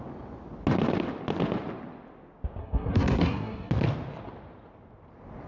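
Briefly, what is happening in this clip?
Aerial firework shells bursting overhead.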